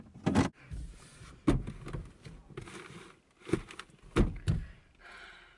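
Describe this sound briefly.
Someone rummaging inside a car.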